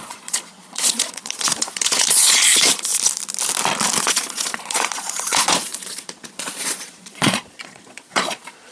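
Cellophane shrink-wrap being torn off a plastic DVD case and crinkled, loudest between about a half and two and a half seconds in. Then a few sharp clicks as the case is handled and opened.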